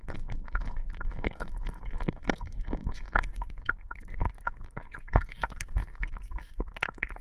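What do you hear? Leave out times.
Slime being squished and kneaded close to the microphones.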